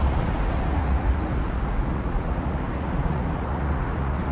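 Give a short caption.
Road traffic at a city junction: a van and cars driving past.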